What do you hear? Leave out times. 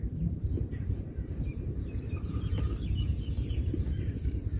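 Hatching chicken chick peeping faintly from inside its cracked egg.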